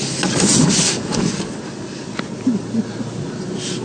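Cabin noise of a Toyota Prado 4WD driving along a dirt track: a low steady engine drone, with a short burst of rustling noise and a sharp knock in the first second or so and another sharp click about two and a half seconds in.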